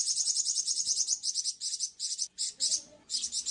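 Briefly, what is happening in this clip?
A flamboyan songbird singing very high, fast buzzy trills.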